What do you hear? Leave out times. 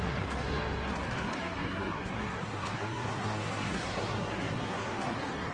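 Steady road traffic noise from nearby passing cars: a continuous hiss with a low hum underneath.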